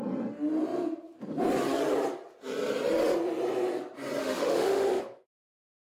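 Polar bear growling: a run of about four rough, breathy growls, each about a second long.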